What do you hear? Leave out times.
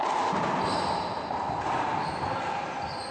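Racquetball rally: the hollow rubber ball is struck hard.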